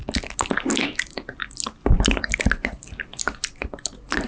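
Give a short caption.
ASMR mouth sounds made right at the microphone.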